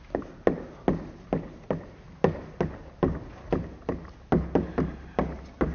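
Chalk writing on a blackboard, a sharp tap as each stroke lands, about two or three a second and fifteen or so in all.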